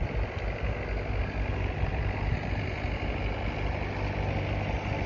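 Volvo mini excavator's diesel engine running steadily as its boom lifts and swings a heavy refrigerated truck box hanging in straps.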